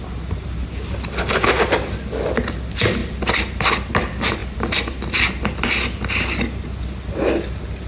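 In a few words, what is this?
slime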